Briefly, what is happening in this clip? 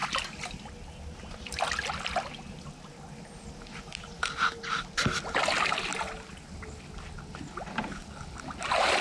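Water sloshing and splashing around a man wading in a shallow pond while hauling in a trap line, with irregular splashes and small knocks.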